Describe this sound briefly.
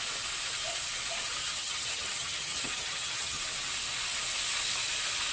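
Pork spare ribs sizzling in their sauce in a wok on a gas stove: a steady hiss.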